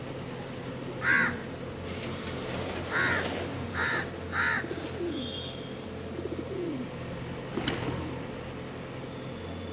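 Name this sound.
crow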